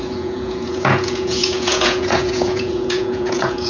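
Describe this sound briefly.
A ruler being handled and laid down on paper over a table.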